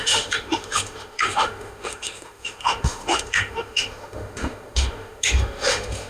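Wet, irregular clicks and smacks of fingers kneading rice with egg curry on a steel platter, with close mouth-eating sounds near the end.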